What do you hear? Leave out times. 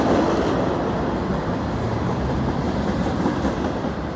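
Freight cars of a CN mixed freight train rolling steadily past: the continuous rumble of steel wheels on rail, swelling and dipping as tank cars and stacked container well cars go by, with occasional sharp clicks.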